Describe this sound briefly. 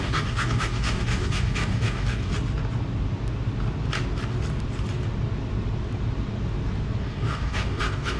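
Garlic cloves being grated on a round perforated metal grater plate.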